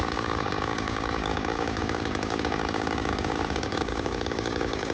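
Two-stroke chainsaw engine running steadily just after starting, warming up at a fairly even speed with a rapid, even firing buzz.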